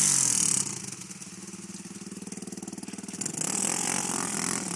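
ATV engines running through shallow mud and water, their pitch rising and falling as the riders work the throttle. A loud rushing hiss comes in briefly at the start and again about three and a half seconds in.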